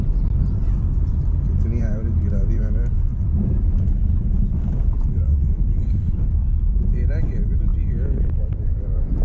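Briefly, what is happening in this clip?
Steady low rumble of a car driving on a rough road, heard from inside the cabin, with wind buffeting the microphone.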